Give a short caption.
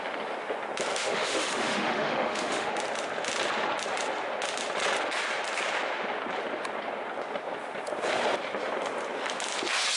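Many fireworks going off at once: a continuous dense crackle with sharp bangs of bursting rockets packed close together throughout, never pausing.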